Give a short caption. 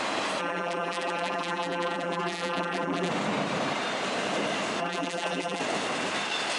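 Double-stack container well cars of a freight train rolling past: a steady rumble of steel wheels on rail, with repeated clicks over rail joints and a few brief high-pitched flange squeals.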